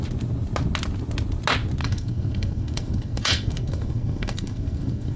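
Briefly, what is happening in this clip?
Wood fire crackling in a fireplace.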